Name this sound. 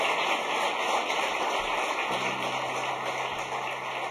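applause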